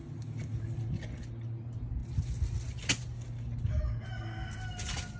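A rooster crowing in the background, one long held call starting about three and a half seconds in. A couple of sharp knocks are heard over a low steady hum.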